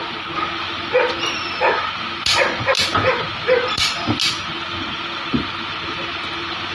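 Sharp metallic clinks of a steel tool and parts knocked against an aluminium cylinder head. About five are packed between two and a half and four and a half seconds in, with a few softer taps before them.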